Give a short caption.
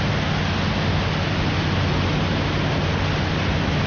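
Open-cockpit gyroplane in flight: a steady low engine and propeller drone under a constant rush of wind over the microphone.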